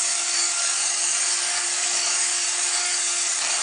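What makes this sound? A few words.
drill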